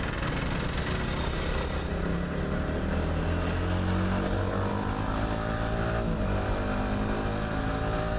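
Yamaha R15 V3's 155 cc single-cylinder four-stroke engine accelerating hard through the gears. Its pitch rises, drops at a gear change about six and a half seconds in, then rises again as road speed climbs.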